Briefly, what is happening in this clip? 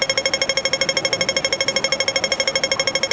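Hong Kong pedestrian crossing audible signal ticking rapidly while the green walk signal is lit.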